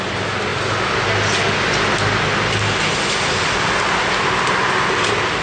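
A car engine idling under a steady rumble of vehicle noise, with a low hum in the first half.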